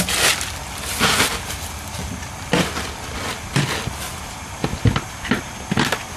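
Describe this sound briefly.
Handling of chemical containers and their caps: about ten sharp, irregular clicks and knocks.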